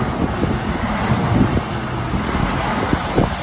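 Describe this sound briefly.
Heavy diesel earthmoving machinery running at work, with a few sharp clanks.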